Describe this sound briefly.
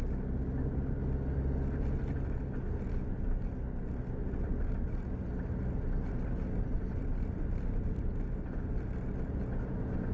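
Inside the cab of a 2007 GMC Canyon pickup on the move: steady engine drone and road rumble.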